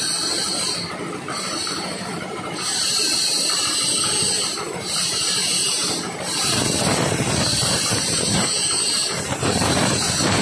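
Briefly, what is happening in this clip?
Handheld air plasma cutter cutting carbon steel plate: a steady hiss of air and arc.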